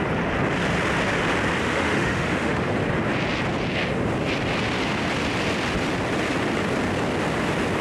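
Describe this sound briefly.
Rushing wind on the camera microphone of a skydiver in freefall through cloud, loud and hissing.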